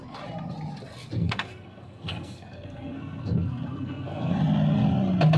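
Vehicle engine running, heard from inside a cab on a rough dirt logging road, with scattered sharp knocks and rattles from the bumpy ride. Over the last second and a half the engine note swells and rises a little, then drops back.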